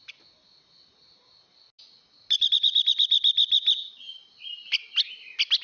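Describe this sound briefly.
Silver-eared mesia calling.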